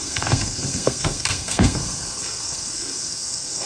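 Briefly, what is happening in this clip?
Sliding fusuma door knocked and rattled in its frame as a cat paws at it through the gap.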